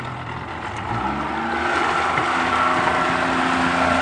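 Yamaha outboard motor on a small open fibreglass launch throttling up and pulling away. Its pitch rises about one and a half seconds in, then holds steady.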